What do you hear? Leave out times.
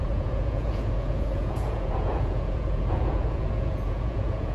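Cabin sound of an MTR Kwun Tong Line C-train running: a steady low rumble of wheels on rail.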